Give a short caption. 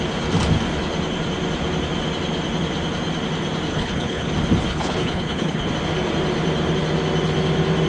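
Inside a Scania L94UB single-deck bus on the move: the rear-mounted diesel engine runs continuously, its pitch rising and falling several times as the bus pulls away and changes gear. A few short knocks and rattles come from the bus body.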